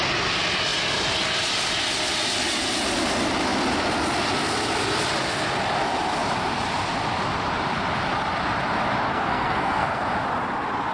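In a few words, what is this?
jet airliner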